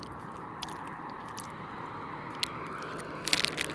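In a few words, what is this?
road traffic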